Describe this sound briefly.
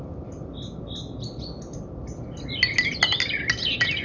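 Tableware handling.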